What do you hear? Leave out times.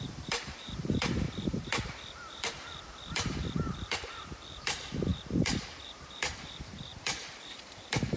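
A heavy hammer striking the top of a wooden pole to drive it into the ground for a rice drying rack.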